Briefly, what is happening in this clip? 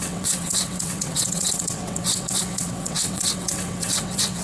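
Aerosol can of edible silver food spray hissing in many short, faint puffs, coming in quick irregular clusters.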